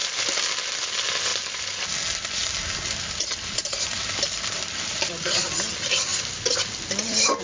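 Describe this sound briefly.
Sliced onions and dried red chillies sizzling in hot oil in a kadai, with a metal spatula scraping and knocking against the pan as they are stirred.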